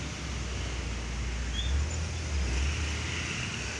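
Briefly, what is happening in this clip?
Urban street traffic noise as a towed tram passes slowly along its rails.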